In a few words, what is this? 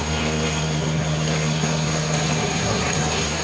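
diesel engine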